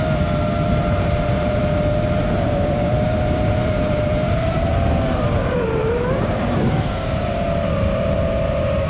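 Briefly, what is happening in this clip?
Four brushless motors and 5-inch props of an Armattan Chameleon Ti FPV quadcopter in flight, a steady whine of several close tones at cruising throttle.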